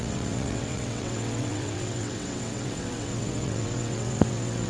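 Steady electrical mains hum with a thin high whine above it, and one sharp click about four and a half seconds in.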